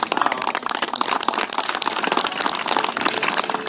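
Audience applauding: a steady patter of many scattered claps that stops just as speech resumes.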